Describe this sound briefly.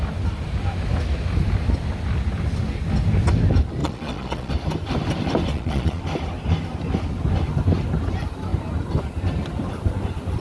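A Foden steam wagon on the move, running with a heavy low rumble and a clatter of knocks and rattles.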